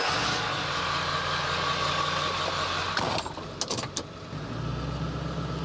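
Straight-piped 7.3-litre Powerstroke V8 turbo diesel of a 2000 Ford F-250 starting up and idling, heard from inside the cab. There are a few sharp clicks about three and a half seconds in. The idle grows louder and deeper about four and a half seconds in.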